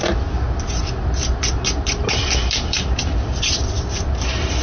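Dust being cleaned off a removed laptop battery by hand: a quick, irregular series of short rubbing strokes, several a second.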